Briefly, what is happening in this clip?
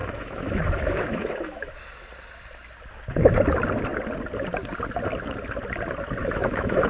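Scuba regulator exhaust heard underwater: exhaled air bubbling and gurgling out in surges.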